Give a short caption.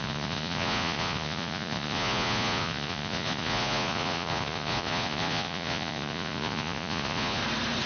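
Truck-mounted wood chipper running under load as a crane grapple feeds it logs and branches. Its engine note wavers up and down as the wood goes in, over a steady dense hiss.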